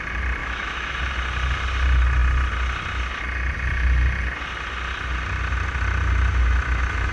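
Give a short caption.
Paramotor engine and propeller running behind the pilot in flight, holding a steady pitch.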